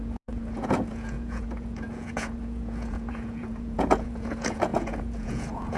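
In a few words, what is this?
brake drum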